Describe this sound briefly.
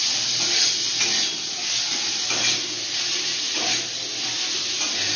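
Sliced onions sizzling in hot oil in a metal kadai, frying soft.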